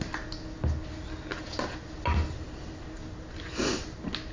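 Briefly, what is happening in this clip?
Thick, creamy chicken pot pie filling being scraped with a spatula out of a mixing bowl into a casserole dish.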